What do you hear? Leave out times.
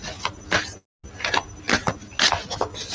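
A deck of tarot cards being shuffled by hand.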